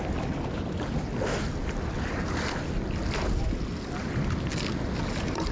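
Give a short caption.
Wind buffeting the microphone over sea water washing against a small outrigger boat's hull, with a few short sharp sounds scattered through.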